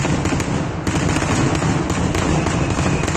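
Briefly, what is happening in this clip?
Aerial fireworks shells bursting in a dense, continuous barrage of bangs and crackles over a steady rumble.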